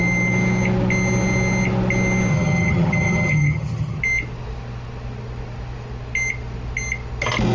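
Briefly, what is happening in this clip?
Microwave oven.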